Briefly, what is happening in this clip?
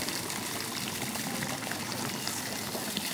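Steady outdoor background hiss.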